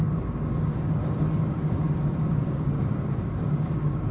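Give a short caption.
Inside the cabin of a Subaru Forester with a 2.0-litre flat-four engine cruising at about 100–110 km/h.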